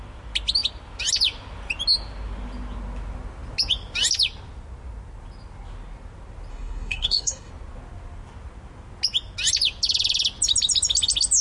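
Caged European goldfinch singing: scattered short, high twittering notes, then near the end a longer, louder run of twitters with a buzzy trill in the middle of it.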